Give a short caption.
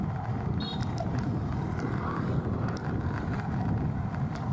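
City street traffic heard while riding a bike through it: a steady low rumble of passing vehicles.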